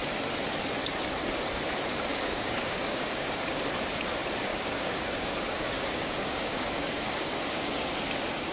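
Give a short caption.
Steady, even rush of a flood-swollen hill stream of muddy water.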